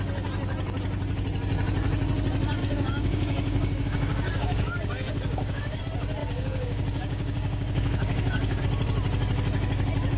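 Engine of a motorized outrigger boat running steadily with a fast, even pulse, while passengers' voices are heard over it.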